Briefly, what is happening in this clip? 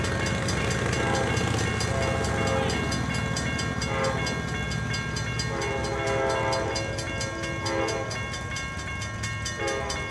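Amtrak P42DC diesel locomotive horn sounding for the crossings as the train approaches.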